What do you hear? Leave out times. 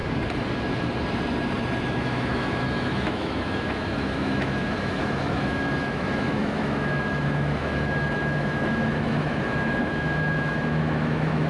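TEP70BS diesel locomotive's V16 engine running as the locomotive moves off light, uncoupled from its train. It gives a steady low engine hum with a high, steady whine over it.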